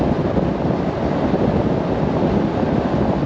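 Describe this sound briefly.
Steady wind rush buffeting the microphone of a camera mounted on the outside of a moving 1987 pickup truck, mixed with road and drivetrain noise at cruising speed.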